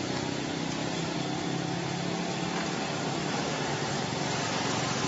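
Steady low motor hum in the background, with two brief high hissing rustles near the end.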